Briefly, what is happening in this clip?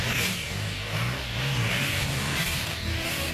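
Enduro motorcycle engines revving, their pitch rising and falling with the throttle.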